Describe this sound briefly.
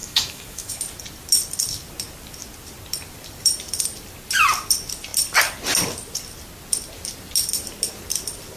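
Great Dane nosing and licking at close range: a scattered string of small wet clicks and squeaks.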